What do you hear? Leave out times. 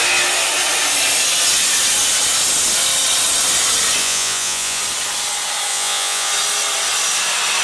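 Handheld circular saw running continuously as its blade cuts through pallet deck boards, the motor's whine wavering in pitch as it works through the cut.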